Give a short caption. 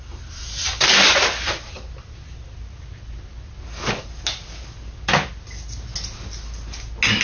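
Hand work on an ATV engine that is not running: irregular metal clicks, taps and light rattles of tools and parts, with a few louder scrapes.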